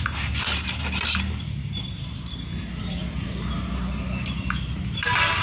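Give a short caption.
Small kitchen knife cutting through raw potato and clicking and scraping against a stainless steel plate: a scattered series of sharp metallic taps.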